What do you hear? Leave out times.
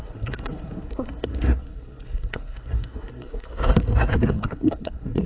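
Muffled underwater bubbling and gurgling heard through a submerged camera, with scattered knocks and clicks.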